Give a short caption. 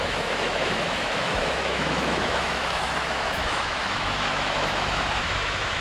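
Rushing current of a small river, a steady even noise.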